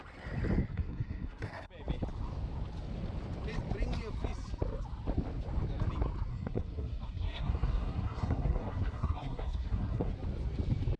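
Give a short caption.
Wind buffeting a camera microphone on an open boat at sea, an uneven low rumble with scattered knocks and handling bumps.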